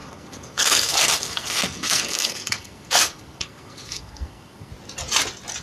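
Rustling and scraping noises in a string of short bursts, loudest in the first half, with a few faint scattered rustles near the end.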